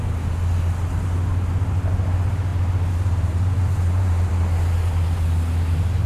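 Jet skis running along the channel: a steady low engine drone with fainter engine tones above it, starting and stopping abruptly.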